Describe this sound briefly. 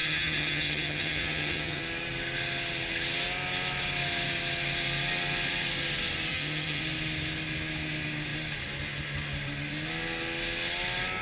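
2014 Arctic Cat El Tigre 6000 snowmobile's two-stroke engine under way, heard from the sled.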